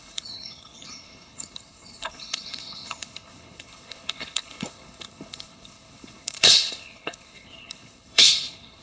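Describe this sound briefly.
Dry sticks snapped by hand.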